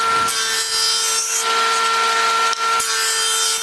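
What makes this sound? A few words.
jointer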